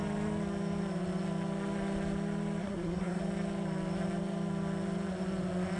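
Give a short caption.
Blade 350 QX quadcopter's brushless motors and propellers buzzing up close, heard from the camera mounted on the drone.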